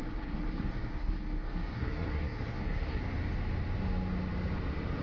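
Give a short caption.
Sisu truck's diesel engine running, heard inside the cab: a low drone whose pitch steps up and down a few times as the engine speed changes. There are a few brief clicks along the way.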